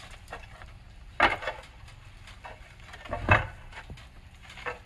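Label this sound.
roof tiles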